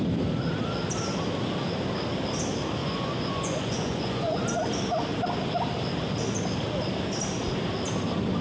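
Birds calling outdoors: a brief run of quick, low notes about halfway through, with short, high, falling chirps repeated throughout.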